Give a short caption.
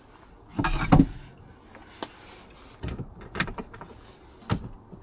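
Irregular knocks, thumps and scrapes of bedding and a wooden bed board being moved around in a pickup truck bed under a camper shell.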